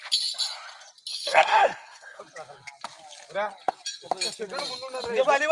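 Men shouting wordless calls to drive draught bulls hauling a stone block, with sharp clicks and clinks in between. The cries come in short bursts at first, then run together into a wavering string of yells that is loudest near the end.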